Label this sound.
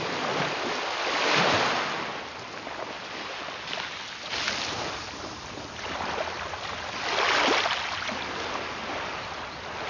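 ocean waves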